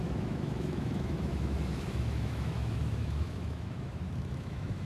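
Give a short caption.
City street traffic.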